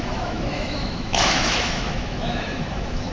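Echoing sports-hall ambience with faint background voices, and a short rushing burst of noise about a second in.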